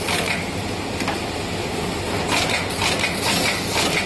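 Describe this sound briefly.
Automatic notebook wire-stitching and folding machine running.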